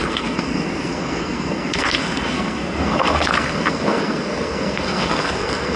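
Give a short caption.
Shallow creek water making a steady wash.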